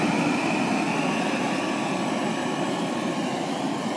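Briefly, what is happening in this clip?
RC model jet's turbine engine running as the jet taxis, a hissing rush with high whines that waver up and down in pitch.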